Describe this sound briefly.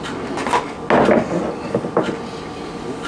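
Glass beer bottle set down on a hard tabletop, with a frosted glass beer mug handled alongside it: two loud sharp clunks of glass on the table and a few lighter knocks.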